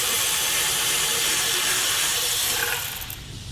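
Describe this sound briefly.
Metal tools clinking and knocking against car parts as components are unbolted.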